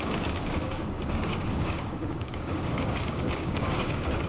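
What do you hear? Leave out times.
Tram running along the street, heard from inside the car: a steady low rumble from the wheels and motors on the rails, with short clicks and clatter over the track.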